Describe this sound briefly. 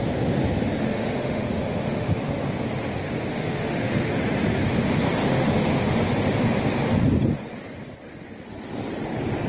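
Small sea waves breaking and washing up the beach below, a steady surf, mixed with wind on the microphone.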